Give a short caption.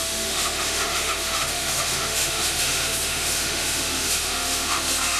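High-pressure washer jet spraying water against the underside of a pickup's steel bonnet: a steady hiss of spray.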